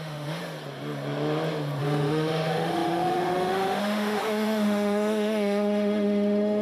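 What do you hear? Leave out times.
Peugeot 106 slalom car's engine revving hard.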